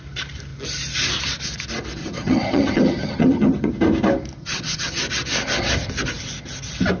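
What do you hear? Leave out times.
Cloth rag rubbing back and forth over a freshly spray-painted steel truck door edge, wiping off paint sprayed over petroleum jelly.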